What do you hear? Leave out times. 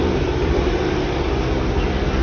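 Chevrolet C3 Corvette's V8 engine running steadily as the car crawls past close by at walking pace.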